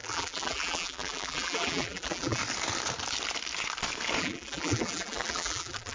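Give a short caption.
Foil trading-card pack wrappers crinkling and crackling as hands tear and handle them, with sharp clicks from the cards.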